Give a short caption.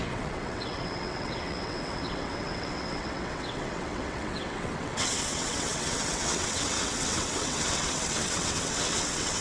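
High-pressure hose jet spraying onto a steel precast-concrete mould.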